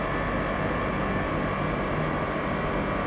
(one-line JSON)
{"title": "Wrocław, Piłsudskiego, Wrocław, Polska - Covid-19 Pandemia", "date": "2020-04-12 14:19:00", "description": "Wrocław Główny, is the largest and most important passenger train station in the city of Wrocław, in southwestern Poland. Situated at the junction of several important routes, it is the largest railway station in the Lower Silesia Voivodeship, as well as in Poland in terms of the number of passengers serviced.\nIn 2018, the station served over 21,200,000 passengers.\nThe station was built in 1855–1857, as the starting point of the Oberschlesische Eisenbahn (Upper Silesian Railway), as well as the line from Breslau to Glogau via Posen. It replaced the earlier complex of the Oberschlesischer Bahnhof (Upper Silesian Railway Station, built 1841–1842). Its designer was the royal Prussian architect Wilhelm Grapow, and in the mid-19th century, it was located near the southern outskirts of the city, as the areas to the south had not yet been urbanized.", "latitude": "51.10", "longitude": "17.04", "altitude": "122", "timezone": "Europe/Warsaw"}